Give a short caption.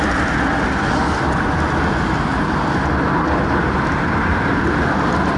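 Steady city road-traffic noise, an even rumble of passing vehicles.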